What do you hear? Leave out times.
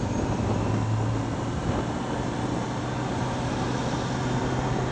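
Motorcycle engine running steadily under way, heard from a camera mounted on the bike, over a steady rush of road and wind noise.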